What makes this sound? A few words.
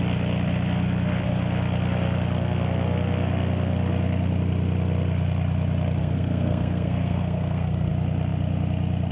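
aircraft engine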